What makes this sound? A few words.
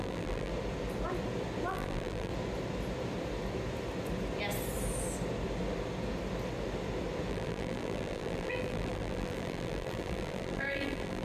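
vocalization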